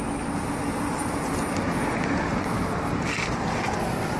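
Steady background vehicle noise with a faint, even hum, and a brief hiss about three seconds in.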